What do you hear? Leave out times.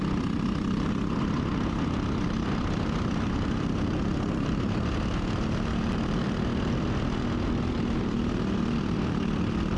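Briggs & Stratton racing kart engine running steadily under load: a constant loud drone whose pitch drifts only slightly, with no lifts or pauses.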